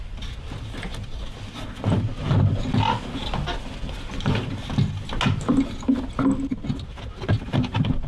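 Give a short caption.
Hands moving a wiring loom and plastic connectors and hoses around an engine's intake manifold: irregular light clicks, rustles and scrapes of plastic and rubber being handled.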